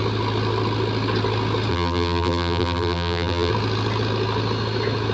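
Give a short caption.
Diesel engines of a JCB 3DX backhoe loader and a Swaraj 735 FE tractor idling steadily, with a few short knocks.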